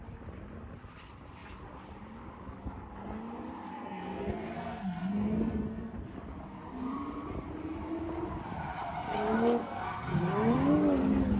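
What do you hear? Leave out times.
Drift cars sliding through track corners: engines revving up and down, with tyres skidding and squealing.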